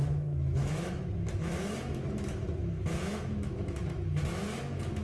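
Volkswagen Golf IV's five-cylinder V5 engine being revved in a series of blips, its pitch rising and falling several times. It runs through an exhaust with one of its silencers removed: still quiet, but with some five-cylinder character audible.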